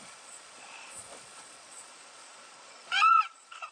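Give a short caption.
High, sliding animal calls.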